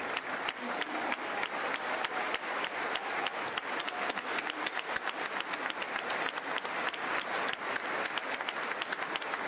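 A large audience applauding at length: dense, steady clapping from many hands.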